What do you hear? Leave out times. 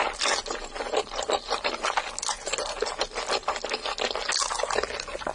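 Close-up eating of spicy sauced fried chicken: crisp crunches from bites into the coated chicken, mixed with wet chewing, in a dense run of sharp crackles.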